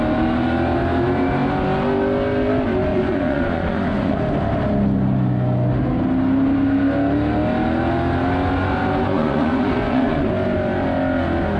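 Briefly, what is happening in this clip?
Short-track race truck's engine heard from inside the cab, running under race load.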